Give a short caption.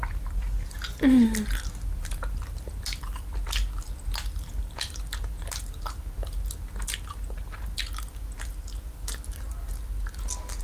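Close-miked mouth sounds of eating and drinking: chewing, lip smacks and wet clicks scattered throughout.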